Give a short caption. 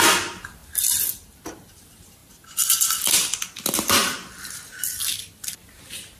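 Plastic bottles and containers handled by hand: confetti and glitter rattling as they are shaken out, and plastic lids clicking open and shut, in scattered bursts with a few sharp clicks.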